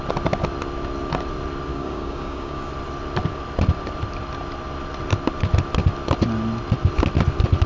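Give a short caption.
Computer keyboard typing: a few scattered keystrokes.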